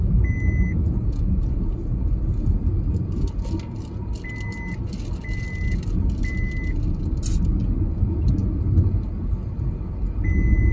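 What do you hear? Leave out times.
Car driving at steady speed, the low rumble of tyres and engine heard from inside the cabin.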